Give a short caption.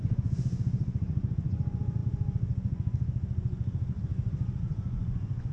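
A motor vehicle engine idling close by, a steady fast low pulsing that runs on evenly.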